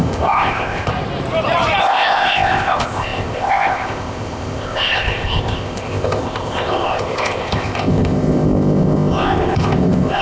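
Soccer players shouting calls to each other across the pitch, in short high-pitched cries, over a steady low rumble of wind on the microphone. A single thump comes about five seconds in.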